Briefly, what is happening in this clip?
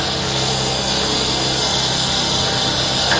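A small motor running steadily with a machine whine.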